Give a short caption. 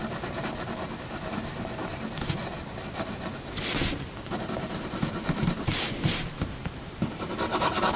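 2B mechanical graphite pencil scratching across paper in short hatching strokes, faint.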